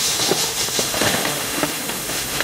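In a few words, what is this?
dog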